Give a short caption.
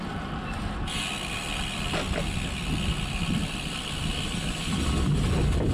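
Wind buffeting a handlebar-mounted camera's microphone, over the rumble of road bike tyres rolling on a paved trail.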